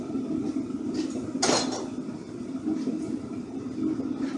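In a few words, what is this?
anvil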